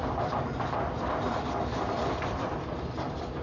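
Continuous rattling and clattering of a metal camper frame and loose wooden bed boards as a person climbs up onto the platform and shifts their weight on it.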